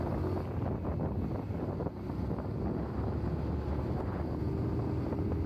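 Cruiser motorcycle engine running steadily on the move, with wind buffeting the microphone.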